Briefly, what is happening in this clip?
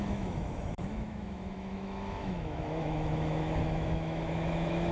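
Suzuki Bandit 600's inline-four engine running under way, its note rising and falling with the throttle.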